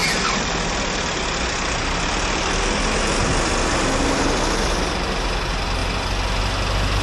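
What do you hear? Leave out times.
Steady tyre and wind noise of a car travelling at expressway speed.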